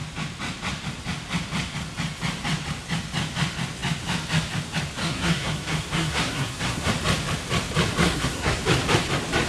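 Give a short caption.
Two 2-8-0 Consolidation steam locomotives double-heading a train: the hiss of their working turns into fast, regular exhaust beats that grow steadily louder as they approach and pass.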